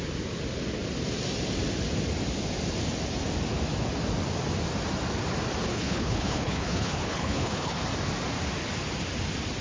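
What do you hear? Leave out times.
Heavy ocean surf.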